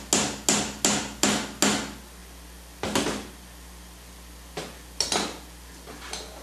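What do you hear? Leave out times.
Hammer driving a tack through linen into a wooden stretcher bar, the linen held taut with canvas pliers.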